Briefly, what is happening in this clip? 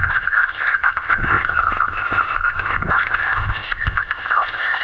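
Sound picked up by an action camera held underwater in a swimming pool: muffled swishing, gurgling and low knocks as a swimmer moves the water and breathes out bubbles, over a steady high hum that wavers slightly in pitch.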